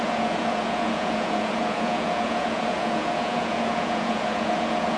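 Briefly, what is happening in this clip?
Steady machinery and ventilation hum over an even hiss, with several steady droning tones: the background of a ship's engine control room.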